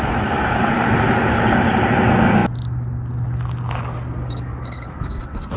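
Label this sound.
road noise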